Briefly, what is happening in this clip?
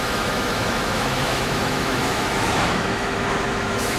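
Steady din of a running MDF panel production line, with a constant hum, a few short hisses and several sharp clanks.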